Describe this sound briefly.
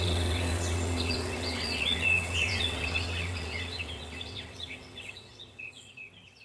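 Birds chirping in quick, rapid calls over a steady low drone.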